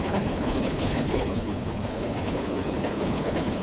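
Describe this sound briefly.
Freight train cars rolling past: a steady rumble of steel wheels on the rails with repeated clacks over the track.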